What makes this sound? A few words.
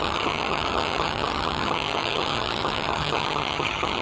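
applause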